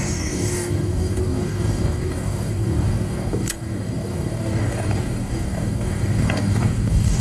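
Wind buffeting the microphone on a boat on open lake water, a steady low rumble with a faint steady hum under it. A single sharp click is heard about halfway through.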